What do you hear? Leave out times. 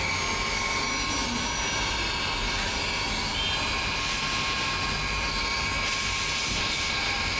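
A steady mechanical whir with several held tones.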